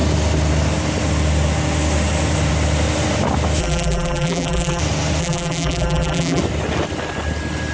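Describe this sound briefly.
NIR 3000 Class diesel multiple unit arriving at a station platform: a steady low diesel drone, with the wheels and underfloor machinery rushing past as the carriages run alongside.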